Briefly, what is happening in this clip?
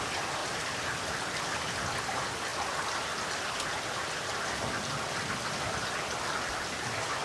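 Heavy rain falling steadily, a dense, even hiss of drops.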